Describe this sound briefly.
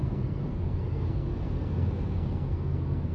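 Ford Mondeo Mk3 2.0-litre common-rail diesel engine and road noise heard from inside the moving car.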